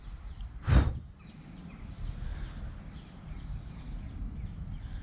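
Outdoor ambience on a handheld camera microphone: a steady low wind rumble, broken about half a second in by one brief loud puff of wind or breath on the microphone.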